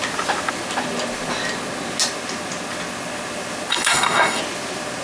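Light metallic clicks and taps of a tension wrench and pick being handled and slid into the keyway of a Vachette V6 radial cylinder, with a sharper click about two seconds in and a louder cluster of clicks about four seconds in.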